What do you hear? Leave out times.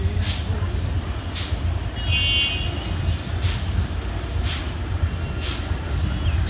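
Steady low rumble of an approaching WDM3A diesel-electric locomotive (ALCO 16-cylinder engine), still far off.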